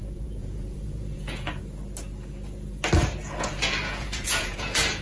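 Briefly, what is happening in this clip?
Hands handling thick enamelled copper wire on a wooden table.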